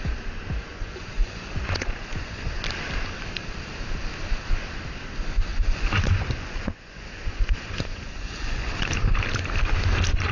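Whitewater rapid rushing around a kayak at high flow. Irregular sharp splashes come as waves break over the bow and paddle, heaviest in the second half.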